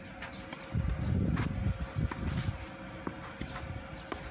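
Tennis ball being struck with racquets on an outdoor court: several short, sharp pocks a second or so apart. About half a second in, a low rumble hits the microphone, and a faint steady hum runs underneath.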